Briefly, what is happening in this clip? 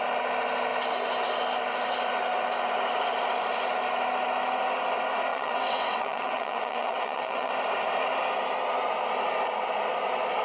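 RC model Liebherr 970 hydraulic excavator's hydraulics running steadily while it holds and moves a load on chains, with a few short clicks and clatters.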